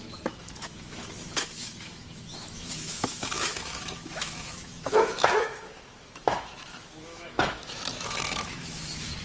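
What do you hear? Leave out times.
Wooden pole scraping and knocking inside a wood-fired brick bread oven as the embers are raked.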